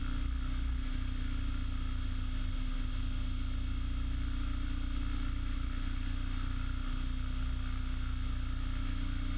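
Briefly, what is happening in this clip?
Align T-Rex 800E electric RC helicopter hovering steadily: the rotor beat, with its electric motor and drivetrain whine, heard from the camera mounted on the helicopter. The sound holds even, with no climbs or descents.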